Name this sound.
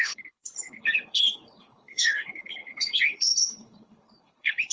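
bird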